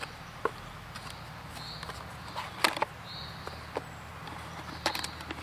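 Plastic clicks and clatter as the snap-lock lid of a plastic food container is unclipped and opened and plastic utensils are lifted out; the sharpest clicks come at the start and about two and a half seconds in.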